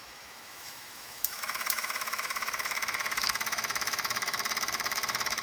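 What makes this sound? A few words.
coherer receiver bell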